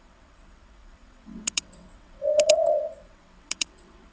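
Computer mouse clicking, in quick press-and-release pairs about a second apart, as checkboxes are ticked. Near the middle, a short low coo of under a second is the loudest sound.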